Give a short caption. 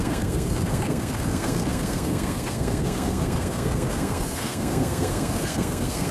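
Steam-hauled passenger train behind locomotive 621 running steadily, its wheels clattering over the rail joints.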